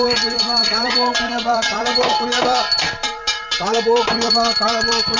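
Small metal hand bell rung rapidly and continuously, its strokes overlapping into a steady jangling ring, over a run of short, repeated low pitched notes.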